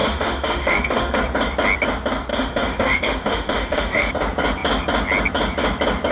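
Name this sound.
tractor engine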